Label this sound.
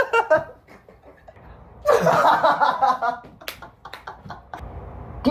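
laughter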